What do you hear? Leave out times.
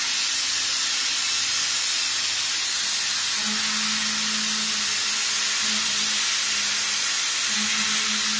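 CNC milling machine's endmill cutting a metal block under a coolant jet: a steady hiss.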